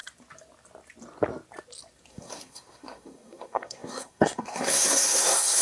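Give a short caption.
Close-miked chewing of a piece of sauced fried chicken topped with mayonnaise: soft, wet mouth clicks and smacks.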